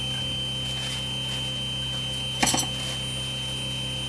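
Proxxon DB 250 mini lathe running steadily, an even motor hum with a thin high whine over it. One short knock comes about two and a half seconds in.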